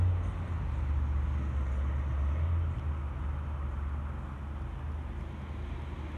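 Low rumble of distant thunder rolling over the water, loudest at first and slowly fading away over several seconds.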